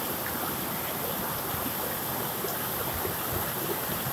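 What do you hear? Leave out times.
Shallow rocky river rushing over boulders and cobbles in small rapids: a steady, even rush of white water.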